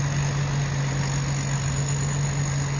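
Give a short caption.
Rice combine harvester running steadily: a deep, even engine hum with a thin high whine over it that creeps slightly higher.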